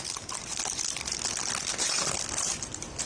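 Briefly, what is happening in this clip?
Kitchen parchment paper and masking tape being peeled and unwrapped from a carbon bike frame tube after the epoxy repair has cured, crinkling with many small crackles.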